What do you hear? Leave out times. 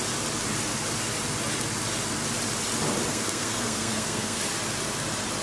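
Chicken breasts and pepper and zucchini pieces sizzling on a ridged grill pan.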